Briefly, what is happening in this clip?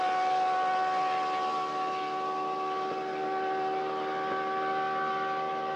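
Williams Formula 1 car's Renault V10 engine holding one high, nearly constant note that creeps up only slightly as the car accelerates away. The continuously variable transmission keeps the engine at steady revs near peak power instead of shifting gears. A hiss from the spray fades as the car pulls away.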